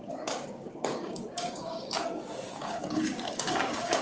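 Close-miked chewing of fried chicken: a string of short, wet, crackly mouth sounds, a few each second.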